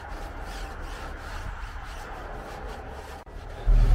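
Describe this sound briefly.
Foam applicator pad rubbing over a car tyre's rubber sidewall: faint, irregular wiping strokes.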